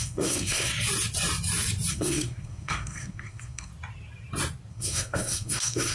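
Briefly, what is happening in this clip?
A hand rubbing and scrubbing paint across a stretched acrylic canvas, in several bursts of quick scratchy strokes with short pauses between.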